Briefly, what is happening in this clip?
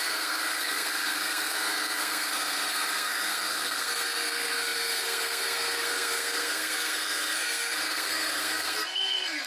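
Angle grinder cutting through old trolleybus brake rods: a steady high whine and grinding hiss under load.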